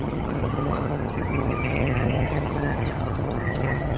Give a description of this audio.
Vögel, Frösche, Passage Helikopter, 1. Glockenschlag Kirche Erlöser, 2. Glockenschlag Kirche Neumünster.